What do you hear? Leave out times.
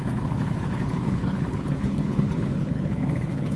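Small motorcycles and scooters idling together at a junction over a steady city traffic rumble.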